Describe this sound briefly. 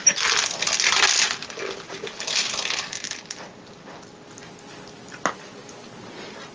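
Puppy nosing and pawing a hard plastic treat-dispensing wobble toy on carpet: irregular bursts of rattling and knocking.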